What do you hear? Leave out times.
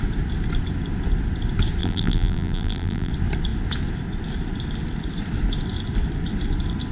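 Low, fluttering rumble of wind on the microphone, with scattered light crackles and ticks from a hiker moving over the trail.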